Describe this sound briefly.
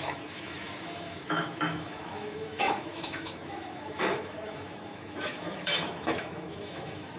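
Metal perforated ladle clinking and scraping against a stainless steel kadai while stirring a watery curry.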